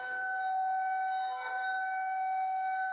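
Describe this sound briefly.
Rotating pole-mounted outdoor warning siren of a nuclear plant's emergency siren system sounding a loud, steady, unwavering tone during a test, swelling and fading slightly as the horn turns.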